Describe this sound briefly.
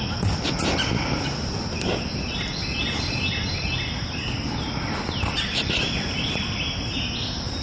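Woodland ambience: a steady, high-pitched insect drone, with birds singing short repeated phrases on and off and a few faint clicks.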